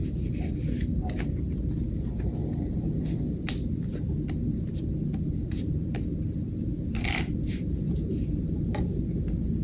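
Playing cards being handled and dealt onto a tabletop: faint scattered flicks and snaps, the sharpest about seven seconds in, over a steady low background hum.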